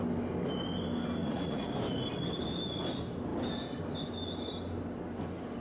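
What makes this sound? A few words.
passenger train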